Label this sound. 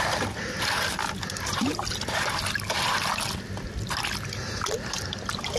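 gold pan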